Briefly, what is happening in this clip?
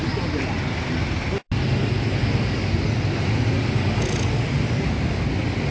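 Street traffic noise.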